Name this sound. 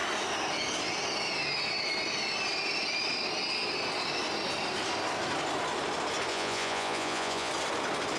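roller coaster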